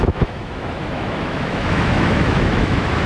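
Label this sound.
wind noise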